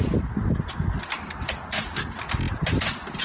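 A string of irregular sharp clicks and knocks, several a second, over a low uneven rumbling.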